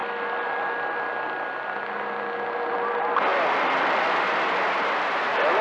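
CB radio receiver on channel 28 hissing with static, with several steady heterodyne whistles over it. About three and a half seconds in, the static grows louder and brighter, and faint wavering tones come through near the end.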